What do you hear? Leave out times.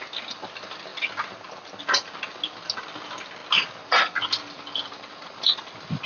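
Eggs frying in hot oil in a wok: faint, irregular crackling and popping of spattering oil.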